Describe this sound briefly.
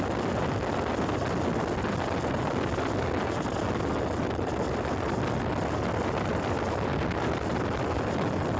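Motorboat running at speed: a steady mix of engine noise, water rushing along the hull and wind on the microphone.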